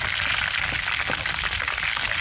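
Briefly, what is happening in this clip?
Chicken legs frying in hot oil in a cast-iron grill pan.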